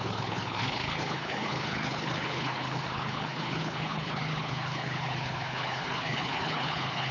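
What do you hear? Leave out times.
Toro stand-on mower with a snowblower attachment, its engine running steadily while it is driven.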